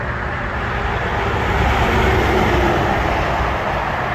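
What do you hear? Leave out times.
Highway traffic with semi trucks passing close by: tyre and engine noise swells as each goes past.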